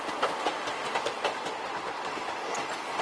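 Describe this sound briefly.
12-series passenger coaches of a steam-hauled train rolling past, their wheels clicking irregularly over rail joints.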